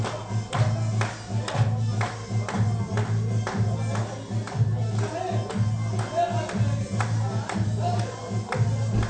Berlin: Vermessungspunkt Friedelstraße / Maybachufer - Klangvermessung Kreuzkölln ::: 24.09.2010 ::: 01:23
Berlin, Germany, 24 September